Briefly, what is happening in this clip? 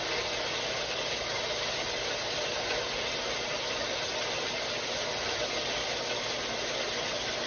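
4x6 horizontal metal-cutting bandsaw running steadily, its 18-teeth-per-inch blade sawing through a bundle of 11-gauge square steel tubing.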